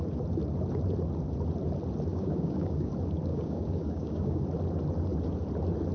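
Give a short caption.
Steady underwater ambient noise: a low rumble and wash of water with no distinct events.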